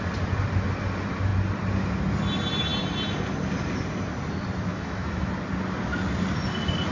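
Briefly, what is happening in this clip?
Steady low background rumble with short vehicle horn toots.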